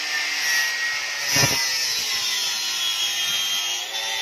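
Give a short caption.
Handheld angle grinder with a cut-off disc cutting through a rubber tire and its steel, its pitch dipping and rising as the disc bites and frees.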